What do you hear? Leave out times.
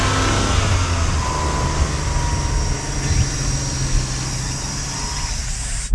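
A Honda Acty kei truck's engine running as it drives, heard across several cut-together clips. In the later part, insects buzz steadily at a high pitch over a faint engine hum.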